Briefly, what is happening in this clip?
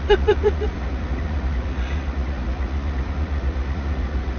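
Car engine idling, heard from inside the parked car's cabin as a steady low hum.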